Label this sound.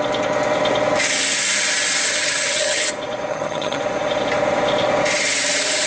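key-cutting machine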